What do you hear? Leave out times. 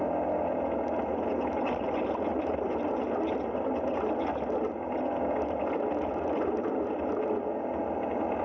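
Side-by-side UTV engine running as the vehicle crawls along a dirt trail, heard from inside the open cab. It is a steady drone whose pitch drifts a little up and down with the throttle.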